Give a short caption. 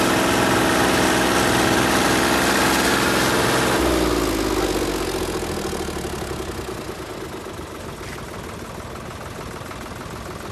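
Tractor diesel engine running at raised revs.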